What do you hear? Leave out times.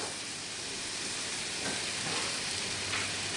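Small sea snails in their shells sizzling loudly in a hot wok of chili paste, with a few scrapes of a metal wok spatula.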